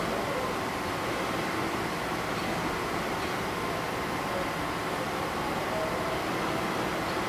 zurich main station, building site - zurich main station, reparation works
platform and railtrack being renovated. machines, workers etc. recorded june 16, 2008. - project: "hasenbrot - a private sound diary"
Zurich, Switzerland